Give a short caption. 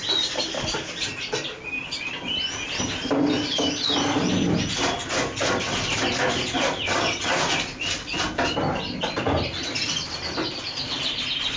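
Male red mosaic canary singing: long runs of rolling trills and chirps. A few sharp knocks sound in between.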